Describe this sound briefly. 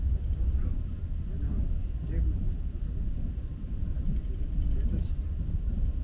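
Cabin of an ITX-MAUM electric multiple-unit train running at about 126 km/h: a steady deep rumble of wheels on rail and car body.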